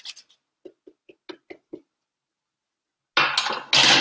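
Quick rasping strokes of a hand grater zesting a green lemon, which stop about half a second in. A run of about five light taps follows, then two loud scraping noises near the end.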